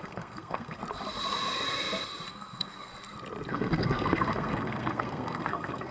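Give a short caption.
Scuba diver breathing through a regulator.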